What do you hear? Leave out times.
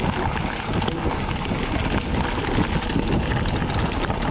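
Mountain bike rolling fast over a gravel forest road, tyre rumble and frame rattle mixed with wind buffeting the microphone.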